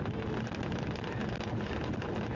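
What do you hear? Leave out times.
Steady engine and road noise of a police patrol car driving at speed.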